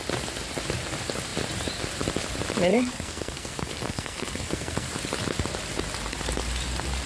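Steady heavy rain falling on an open umbrella held overhead: many sharp, close drop hits over an even hiss of rain on the wet ground and plants.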